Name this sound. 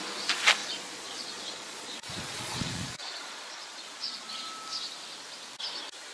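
bee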